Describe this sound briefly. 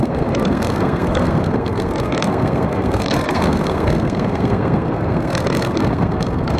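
Steady wind rush buffeting the microphone of a moving action camera, mixed with road noise, unbroken throughout.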